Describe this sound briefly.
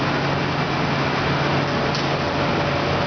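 Veneer roller dryer running: a steady, loud machine drone with a low hum under it and a few faint clicks.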